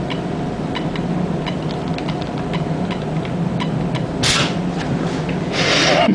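HO scale model diesel locomotive creeping along the track, with faint, irregular clicking of its wheels over the rail joints over a steady low hum. A short hiss comes a little past the middle, and a louder burst of noise near the end.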